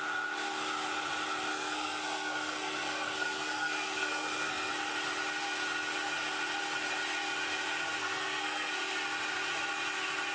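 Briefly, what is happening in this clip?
Alligator HD260LR horizontal metal-cutting bandsaw running, its blade cutting through a 203 mm beam with a steady whine of several tones.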